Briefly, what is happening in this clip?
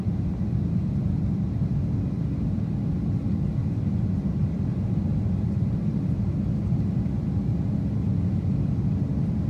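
Cabin noise of an Embraer 190 in flight after takeoff: the steady low rush of its two General Electric CF34-10E turbofan engines and the air over the fuselage, heard from a window seat, with a few faint steady hums above it.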